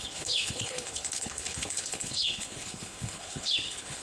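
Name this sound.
bird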